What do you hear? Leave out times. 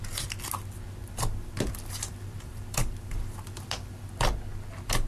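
Clear glitter slime being pressed and folded by hand, giving sharp sticky clicks and pops, about a dozen at uneven intervals.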